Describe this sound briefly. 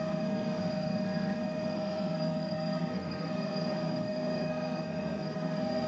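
Small aircraft's engine running steadily, heard from inside the cabin as a loud continuous drone with a strong steady hum.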